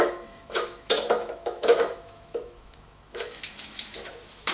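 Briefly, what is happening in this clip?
Ratchet wrench clicking in short bursts with metallic clinks and brief ringing as the nuts of a Fiat 500 fan pulley are tightened.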